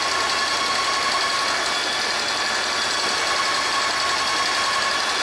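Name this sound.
paint sprayer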